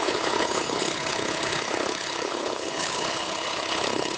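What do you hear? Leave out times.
Electric hand mixer running steadily, its twin beaters whipping egg whites to a foam in a stainless steel bowl; a constant motor whine.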